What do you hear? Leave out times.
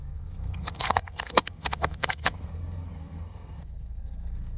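A car engine runs with a low, steady rumble as the tyre rolls slowly, while the tyre crushes small hard plastic objects.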